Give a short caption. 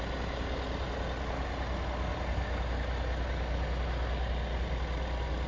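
Scania G440 truck's 13-litre straight-six diesel running steadily, a deep continuous rumble that grows gradually fainter.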